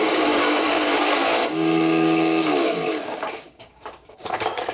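Gouge roughing a redwood blank spinning in a Sanjiang mini lathe: a loud, rough shaving hiss for about two seconds, then the lathe's small motor humming on its own as the tool comes off the wood. About three seconds in the motor's pitch falls away as the lathe winds down, followed by a few light clicks and knocks.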